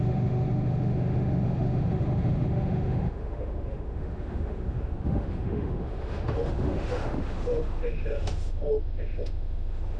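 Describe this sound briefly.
Boat engine running under a longline hauler as line is hauled in.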